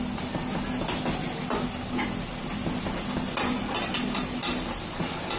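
Scattered light metal clicks and taps, about half a dozen, of a steel slotted spoon knocking against the kadhai as fried koftas are scooped out of the oil, over a faint steady hum.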